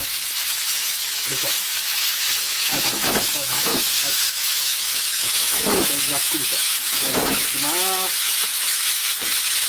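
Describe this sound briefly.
Noodles, cabbage and pork sizzling steadily in a hot frying pan, stirred and tossed with chopsticks.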